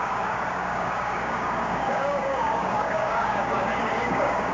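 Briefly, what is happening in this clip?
Stadium crowd noise: many voices blended into a steady wash.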